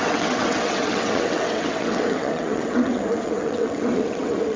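Planetary mixer running, its motor and beater churning a batch in the steel bowl with a steady whirring hiss and hum, easing slightly in loudness toward the end.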